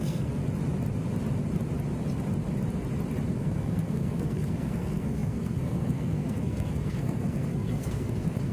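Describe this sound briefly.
Steady cabin noise of an Airbus A321 in flight, heard inside the cabin at a window seat over the wing: a low, even rumble of the engines and rushing air.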